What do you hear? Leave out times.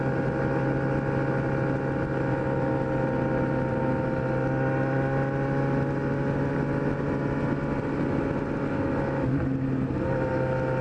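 Kawasaki Z1000's inline-four engine running at a steady cruising pace through a four-into-one exhaust, heard from the rider's seat.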